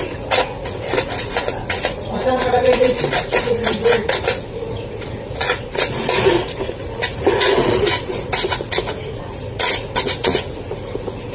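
Cookware and dishes being handled on a kitchen countertop: a string of clinks, knocks and scrapes at irregular intervals.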